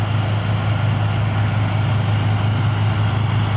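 Diesel semi truck engine idling: a loud, steady low drone that holds unchanged.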